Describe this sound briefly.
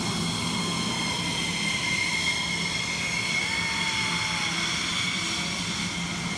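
USAF Thunderbirds F-16 Fighting Falcon jets taxiing past at close range, their jet engines at taxi power giving a loud, steady high-pitched whine of several tones that drift slightly in pitch, over a low hum.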